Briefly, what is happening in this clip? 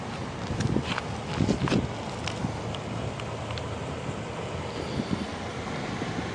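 Steady outdoor wind noise on a phone microphone.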